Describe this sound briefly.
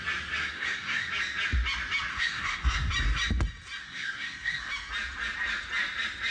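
Steller's sea eagles calling.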